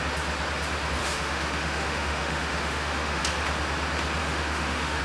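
Street traffic with a bus engine running, a steady low drone under an even rumble of traffic that starts abruptly at a cut.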